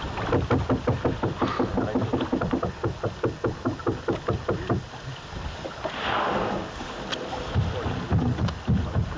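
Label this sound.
boat engine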